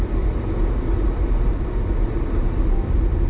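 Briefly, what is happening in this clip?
Steady low rumble of a Jeep's engine and tyres heard from inside the cabin while driving.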